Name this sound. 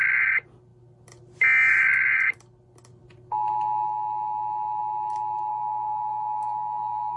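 EAS alert tones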